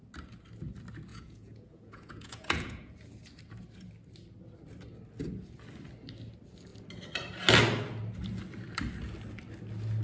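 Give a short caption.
Metal tweezers picking and scraping dried mud off a die-cast model car: faint scattered clicks and scratches.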